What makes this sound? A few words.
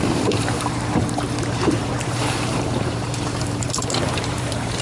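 water lapping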